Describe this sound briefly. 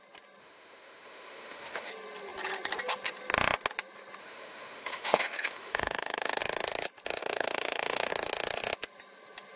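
Metal-working noise from a pressed-steel toy truck bed being straightened.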